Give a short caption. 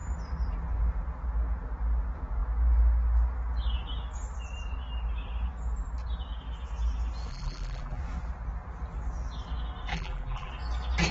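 Small birds chirping repeatedly in short high calls over a low steady rumble.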